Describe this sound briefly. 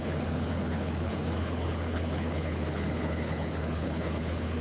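A heavy-haul tractor-trailer's diesel engine runs steadily while its long multi-axle trailer rolls slowly through a turn, making a loud, continuous low rumble.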